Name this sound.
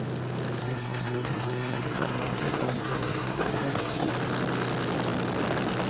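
aircraft engine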